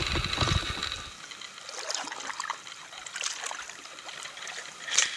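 Kayak paddles dipping into calm water, with faint drips and small splashes. A low rumble stops about a second in.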